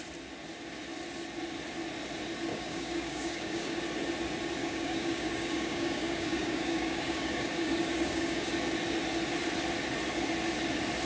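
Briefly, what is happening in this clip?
Pet blow dryer blowing on a wet dog's coat.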